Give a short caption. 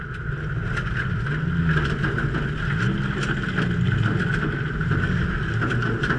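A 2003 Ford Taurus V6 race engine heard from inside the car at racing speed. The engine note climbs and drops again and again as the driver accelerates and lifts.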